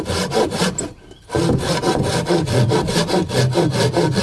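Hand saw cutting through a wooden plank in quick, even back-and-forth strokes, about four or five a second, with a short pause about a second in before the sawing resumes.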